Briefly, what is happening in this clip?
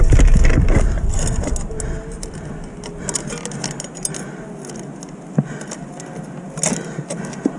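Mountain bike chain clinking and rattling in light, scattered metallic clicks as the dropped chain is worked back onto the chainring. The chainring is bent from a rock strike, which keeps throwing the chain.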